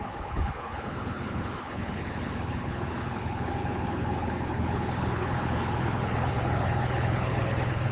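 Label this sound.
engine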